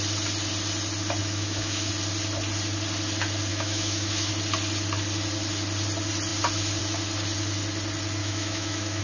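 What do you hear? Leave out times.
Garlic, sliced chili and mala seeds sizzling in oil in a wok while a wooden spatula stirs and scrapes, with scattered sharp clicks of the spatula on the pan.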